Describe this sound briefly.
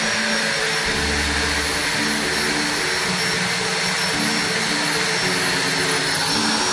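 Electric angle grinder running steadily with a high whine, its sanding disc grinding rust off a steel knife blade.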